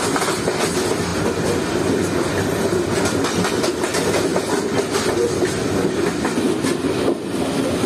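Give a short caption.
Freight train running on the rails, heard from its guard van: a steady rolling rumble with the clickety-clack of wheels over rail joints.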